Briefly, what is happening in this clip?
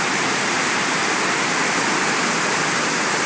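Rushing water of a creek cascade and waterfall.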